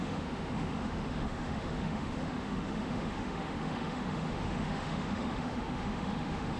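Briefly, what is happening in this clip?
Heavy farm harvest machinery running steadily through a soybean harvest: a constant low drone with a steady high whine on top.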